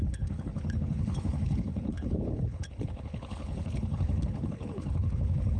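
Small boat's engine running steadily with a low rumble, and scattered sharp clicks over it.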